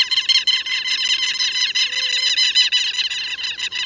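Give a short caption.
Southern lapwings calling in a territorial display.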